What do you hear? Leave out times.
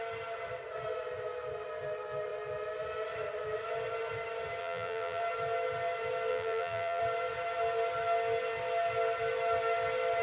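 Steam locomotive whistle (Tweetsie Railroad No. 12, a 4-6-0) held in one long multi-tone chord that grows louder as the train approaches.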